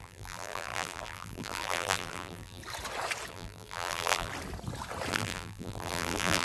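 Wind buffeting the microphone in surges about once a second, over a steady low rumble. The gusts ease off near the end.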